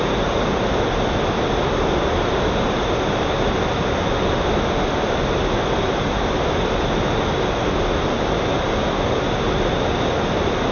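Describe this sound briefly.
Steady outdoor ambient noise: an even, unchanging rush with no distinct sounds standing out.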